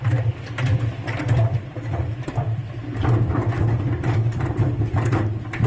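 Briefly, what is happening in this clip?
Geared honey extractor spinning frames of honey in its galvanized drum: a steady low hum with a continuous fast clatter from the gears and the rotating basket.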